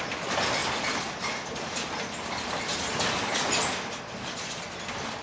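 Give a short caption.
Inside a Volvo 7000 low-floor city bus on the move.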